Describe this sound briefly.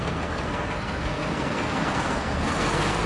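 Vintage Scania diesel lorries driving past one after another, engines running steadily with tyre noise on the road.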